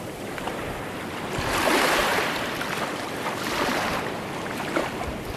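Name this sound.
ocean waves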